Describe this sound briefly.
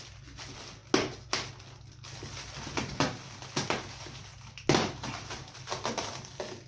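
Plastic packaging crinkling and rustling as parts are unwrapped by hand.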